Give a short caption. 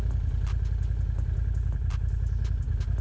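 Can-Am ATV engine idling close to the handlebar-mounted camera, a steady loud low rumble with sharp clicks and rattles scattered through it.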